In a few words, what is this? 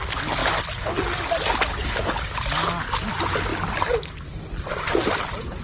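wading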